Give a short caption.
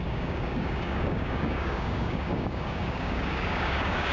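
Steady roadside traffic: vehicles driving past on a busy road, with wind rumbling on the microphone.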